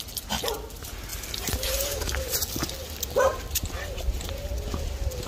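Small dog whining in a series of short, wavering cries, over a low outdoor rumble.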